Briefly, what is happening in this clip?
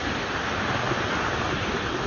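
Wind buffeting a phone's microphone: a steady rushing noise with an uneven low rumble.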